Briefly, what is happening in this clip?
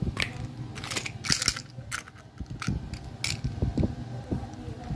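Cellophane candy wrappers crinkling and rustling in the hands, with clicks and knocks of small plastic candies and toys being handled.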